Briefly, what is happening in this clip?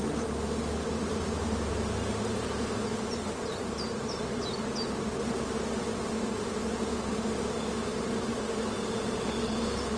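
Honeybee colony humming steadily, a dense drone of many wingbeats.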